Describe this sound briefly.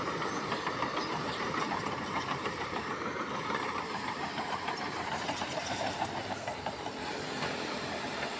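Diesel engines of heavy earthmoving machinery, a crawler bulldozer and dump trucks, running steadily under load.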